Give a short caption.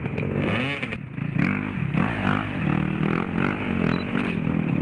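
Several off-road motorcycle engines revving hard, their pitch rising and falling again and again under heavy throttle as the bikes are forced up a steep, muddy hill climb.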